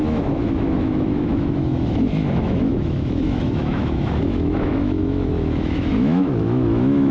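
Competition vehicle engine running hard and close, its pitch climbing and dropping again and again as the throttle is worked and gears change.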